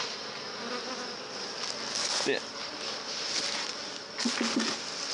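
Honeybees buzzing faintly and steadily around a hive as its wooden lid is lifted off, with a brief knock about halfway and a few short knocks near the end.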